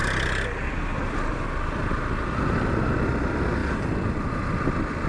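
Motorcycle on the move: steady engine and road noise mixed with wind rushing over the microphone.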